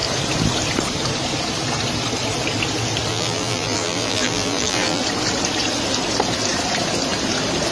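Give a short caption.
Spring water running off a leaf spout in a steady trickle and splashing down.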